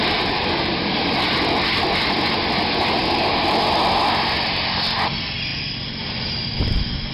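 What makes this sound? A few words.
pressure washer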